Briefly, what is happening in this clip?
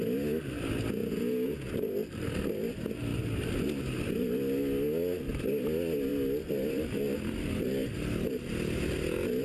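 Off-road dirt bike engine heard close up from the bike being ridden, its revs rising and falling over and over as it is worked over a rough track, with rattling from the machine over the bumps.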